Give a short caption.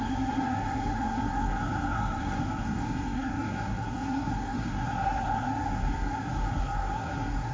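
Stairlift drive motor and gearbox running steadily with a hum and whine as the chair travels up the stairs.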